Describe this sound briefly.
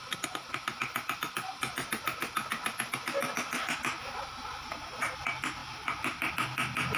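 Small ball-peen hammer tapping quickly on a steel bearing seated in a Kawasaki KLX150 suspension linkage, driving the ball bearing into its bore.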